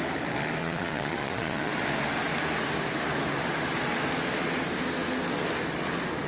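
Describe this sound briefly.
Engines of several racing quad ATVs running together as one steady, loud din.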